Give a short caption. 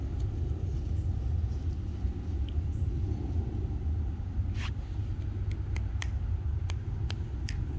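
Sharp, short clicks, scattered singly and in quick runs, over a steady low rumble.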